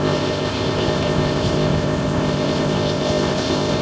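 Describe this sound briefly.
Outboard motor of a coaching launch running at a steady speed, a low even hum, with wind buffeting the microphone throughout.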